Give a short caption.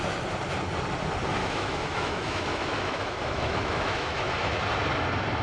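McDonnell Douglas MD-83's twin rear-mounted jet engines running at high power as the airliner rolls past along the runway.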